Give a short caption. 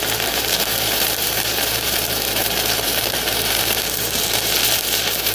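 Stick-welding arc of a 3/32-inch 7018 low-hydrogen electrode at 85 amps, DC electrode positive: a steady, even sizzling crackle from a short arc held close to the plate.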